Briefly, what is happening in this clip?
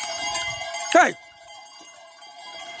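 Many bells on a flock of sheep ringing steadily as the animals move.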